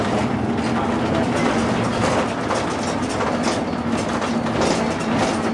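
Bus heard from inside the cab while driving: the engine running steadily with road noise and frequent rattles of the interior.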